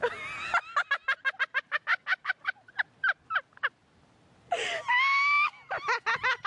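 Girls laughing hard in a rapid run of short 'ha' bursts, about five a second, opening with a shriek and broken by a louder, higher squeal about five seconds in.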